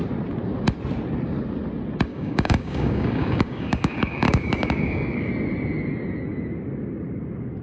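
Fireworks display: aerial shells bursting in sharp bangs over a continuous low rumble. The bangs come thickest between about two and a half and four and a half seconds in, with a falling whistle among them. Then the bangs stop and the rumble fades away.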